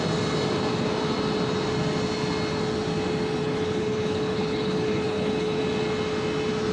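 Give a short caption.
Boeing 747-400 freighter's jet engines on final approach.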